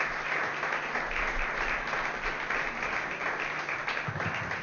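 Audience applauding steadily: many hands clapping in a small room.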